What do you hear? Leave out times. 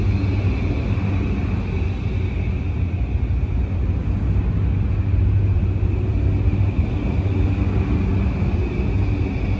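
JR East E235 series 1000 electric multiple unit pulling into the station and slowing alongside the platform.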